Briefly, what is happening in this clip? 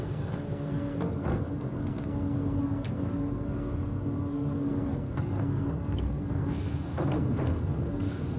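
Toe-lasting machine at work lasting a leather boot upper over the toe of the last: a steady machine hum with a pitched tone that comes and goes, broken by about eight short, sharp hisses as it cycles.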